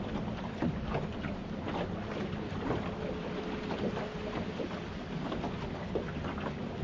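Small boat on the water: wind buffeting the microphone and water lapping and splashing against the hull, with many small knocks and a faint steady hum.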